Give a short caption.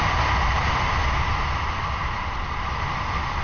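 Wind buffeting the microphone of a mountain bike coasting fast down an asphalt road.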